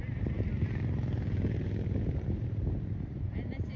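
A road vehicle passing close by: a low rumble that swells and then begins to fade near the end.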